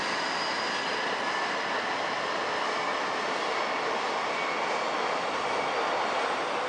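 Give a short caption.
E259 series Narita Express electric train pulling out.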